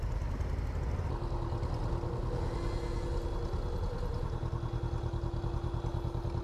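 Motorcycle engine running at idle, with an even pulsing beat in the second half.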